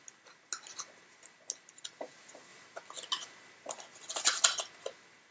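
Small packaging box being handled and opened by hand: scattered light clicks and scrapes, with a longer rustling scrape about four and a half seconds in.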